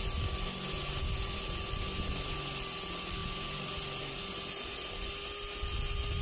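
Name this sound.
drill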